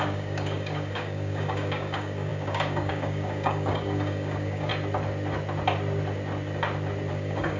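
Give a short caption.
Candy Grand'O Vita washing machine in its wash phase.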